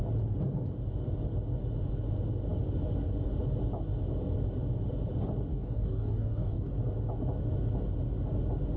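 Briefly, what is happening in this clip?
High-speed electric multiple-unit train running at speed, heard inside the passenger car as a steady, loud running noise.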